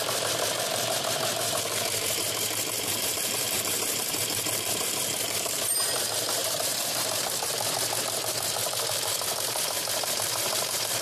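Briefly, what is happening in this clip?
Teletype Model 15 teleprinter, driven from a paper-tape reperforator, printing continuously: a fast, even mechanical clatter from the typing unit over a steady motor hum.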